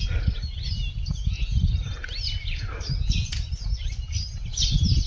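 Wild birds chirping and calling, many short high calls overlapping, over a low steady rumble.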